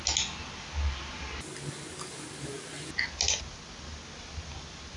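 Two faint computer mouse clicks about three seconds apart, each a quick pair of ticks, over a low hum.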